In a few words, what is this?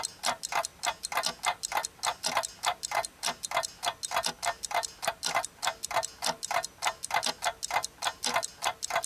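clock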